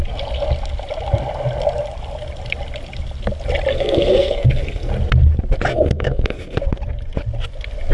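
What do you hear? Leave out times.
Muffled underwater water noise heard through an action camera's waterproof housing: sloshing and gurgling with frequent short knocks against the housing.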